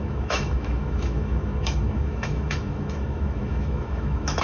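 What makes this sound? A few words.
disc case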